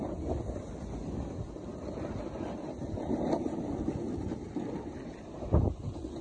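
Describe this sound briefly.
Snowboard sliding and scraping over packed snow at speed, with wind buffeting the phone microphone.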